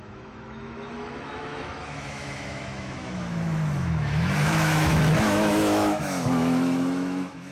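Rally car on a special stage approaching at speed and passing close, its engine note rising and falling in pitch several times as the driver works the throttle and gears. The car is loudest in the second half, then the sound drops off sharply near the end.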